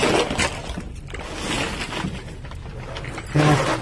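Rustling and scraping of a person crawling over dirt and plastic sheeting in a crawl space, in uneven bursts, with a brief vocal sound near the end.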